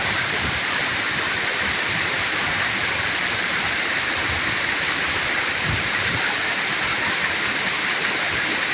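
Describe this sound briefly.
Steady, even rush of a waterfall pouring onto rocks.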